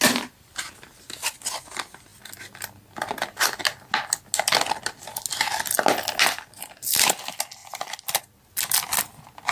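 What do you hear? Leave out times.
Hands handling toy packaging: plastic crinkling, rustling and tearing, with many sharp clicks and taps in irregular bursts.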